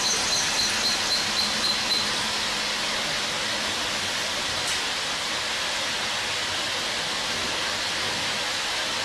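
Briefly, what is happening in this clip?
Burgsmüller L5.4 thread-whirling head cutting a helical screw element: a loud, high-pitched squeal that pulses in a steady rhythm as the cutters bite.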